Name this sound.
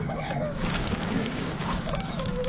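fishing reel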